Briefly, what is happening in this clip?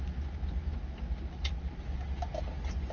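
Steady low hum of an idling truck engine heard from inside the cab, with scattered light clicks and clinks as a stainless-steel lunch container is handled.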